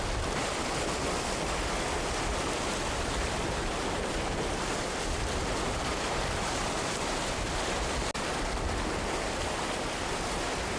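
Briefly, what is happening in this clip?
Sea surf washing over a rocky shore.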